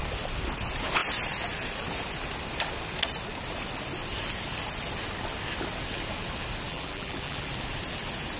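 Steady outdoor hiss of wind on open water, with a short swishing burst about a second in and a sharp click about three seconds in.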